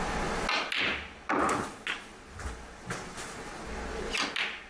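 Snooker cue tip striking the cue ball about half a second in, followed by sharp clicks of ball striking ball and a louder knock with a short ring. A few more separate ball clicks follow as the balls come to rest and the break goes on.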